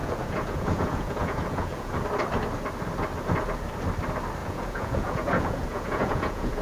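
Inside a truck cab on the move: the engine runs under a low rumble while the cab rattles and knocks as the truck rolls slowly over rough gravel.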